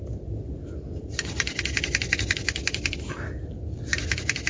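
A hand-drill fire-making set, with a plant-stalk spindle spun fast between the palms into a piece of chaga fungus to build heat toward a coal. It makes a rapid run of dry ticks in two spells of a second and a half or so each, with a short pause between.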